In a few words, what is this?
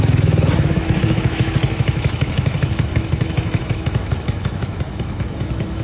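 engine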